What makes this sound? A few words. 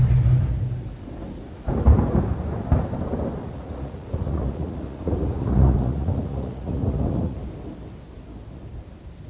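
motorcycle engine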